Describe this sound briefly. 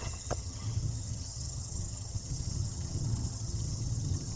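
Insects chirring steadily in the bush, over a low steady hum, with a few faint clicks.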